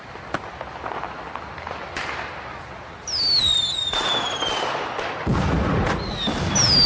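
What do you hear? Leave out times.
Fireworks: three whistling shells, each whistle falling in pitch, with sharp cracks and steady crackling throughout.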